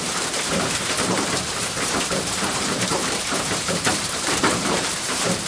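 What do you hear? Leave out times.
Steady rain falling, a soft even hiss with scattered sharp raindrop taps.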